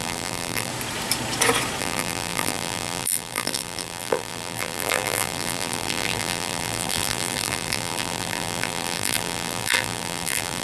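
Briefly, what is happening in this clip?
Irregular small clicks and snaps as wire connectors are handled and pushed back into their sockets on the Stellant contrast injector head's circuit boards, a few sharper than the rest, over a faint steady hum.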